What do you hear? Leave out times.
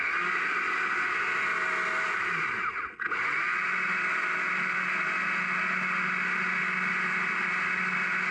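Stihl MSA 200 C battery chainsaw running at full speed, with a steady electric whine, as it carves a small log.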